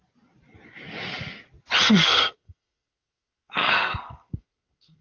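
A person's breathing and a deep sigh. A soft breath comes about a second in, then a loud voiced sigh about two seconds in that falls in pitch, and another breath near four seconds.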